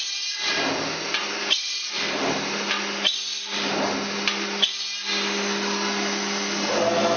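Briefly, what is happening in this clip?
SR-100 CNC router drilling a row of screw holes in metal drop-ceiling edge trim.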